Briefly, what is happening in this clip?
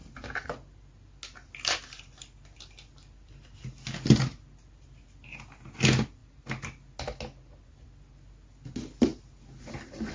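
Plastic toy cookware clacking and scraping on a plastic toy stove: a pan and spatula handled, in scattered irregular clicks and knocks with a few short rustling scrapes.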